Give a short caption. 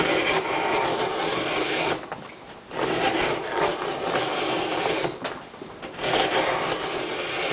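A Gerber Profile knife's 420HC steel blade slicing down through cardboard in long scraping strokes, about four of them with short pauses between. The cuts are going easily: a sharp edge slicing well.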